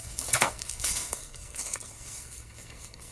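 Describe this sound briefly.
Manual post-hole digger working soft, loose soil: crunching and scraping of the blades in the earth.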